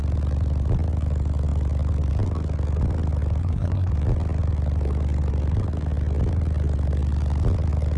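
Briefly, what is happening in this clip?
Six competition subwoofers on a 0.33-ohm amplifier load playing a deep, steady bass note at very high volume, heard inside the car's cabin, with a few faint clicks scattered through it.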